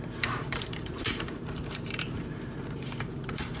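Plastic clicks and snaps as the panels of a B2FIVE Acid Rain Stronghold mech toy are flipped up and handled, with two sharper snaps, one just over a second in and one near the end.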